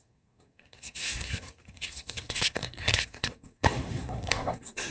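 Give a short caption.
Small metal lock parts being handled and set down on a wooden table: scattered clicks and knocks.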